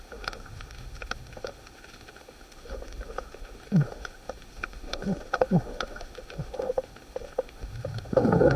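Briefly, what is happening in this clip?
Underwater ambience picked up by a camera moving over a reef: a steady low wash with scattered clicks and crackles.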